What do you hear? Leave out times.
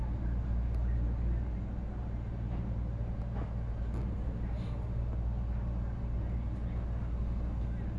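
Metro Cammell EMU standing at a station platform, its on-board equipment keeping up a steady low hum.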